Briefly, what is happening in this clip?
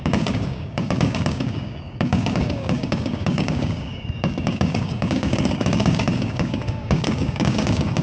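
Fireworks display: aerial shells bursting one after another.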